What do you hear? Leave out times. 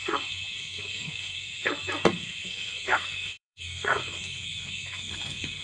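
Chorus of crickets trilling steadily, with many short frog calls scattered over it. The sound cuts out for a moment late on.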